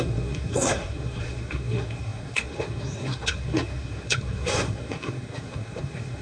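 Mouth sounds of a man eating kinilaw banana-heart salad and rice by hand: a loud suck of food off the fingers at the start, another about a second in, then scattered smacks and clicks of chewing.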